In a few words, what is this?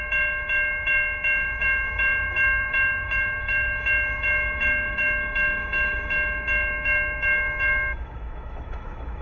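crossing bell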